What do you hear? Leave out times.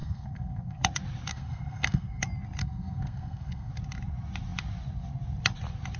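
Wood fire crackling inside a G-Stove firewood stove burning logs and pine cones.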